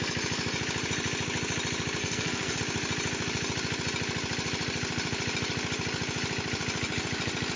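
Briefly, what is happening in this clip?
A small engine running steadily with an even pulsing drone.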